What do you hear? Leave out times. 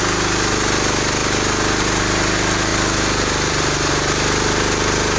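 Portable band sawmill running.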